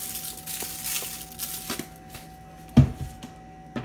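Salt being shaken from a shaker over potato chunks in a foil-lined aluminum pan: a run of quick gritty shakes, the grains hissing onto the potatoes and foil, for about two and a half seconds. Then a single dull thump about two and a half seconds in and two lighter knocks soon after.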